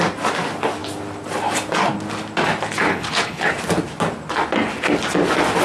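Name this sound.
footsteps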